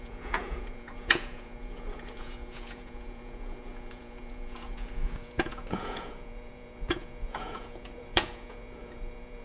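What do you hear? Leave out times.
Irregular light metallic clicks and clinks of tools, bolts and a connecting rod cap being handled at an engine's crankshaft, over a steady background hum.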